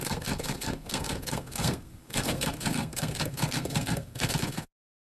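Typewriter keys clacking in a rapid run of keystrokes, with a brief pause about halfway, stopping about four and a half seconds in.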